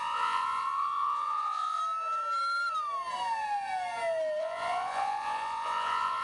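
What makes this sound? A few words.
siren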